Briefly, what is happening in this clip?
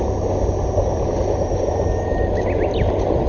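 Outdoor ambience: insects trilling steadily in a high band over a low, steady background noise.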